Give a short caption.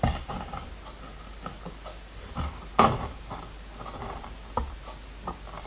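Irregular light metallic taps and clicks of a small steel hand tool against a bent sheet-metal part on the bench.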